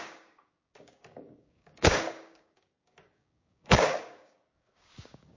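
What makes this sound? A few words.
nail gun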